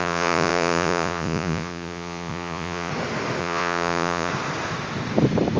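Small sea waves breaking on a sandy beach and washing up the shore, in two swells of surf hiss. Near the end, wind buffets the microphone with gusty low rumbles.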